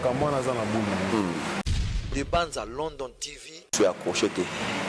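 A man talking, the speech unbroken except for an abrupt cut about one and a half seconds in to a different-sounding stretch of voice over a low rumble, which fades out and gives way to the talking again about three and a half seconds in.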